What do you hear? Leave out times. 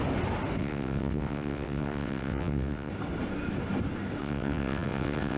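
Freight train of loaded container flat wagons rolling past close by: a steady, loud rumble and clatter of steel wheels on the rails.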